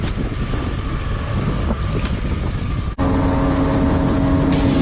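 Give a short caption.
Boat motor running with wind on the microphone.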